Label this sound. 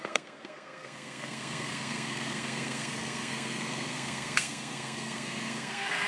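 fire scene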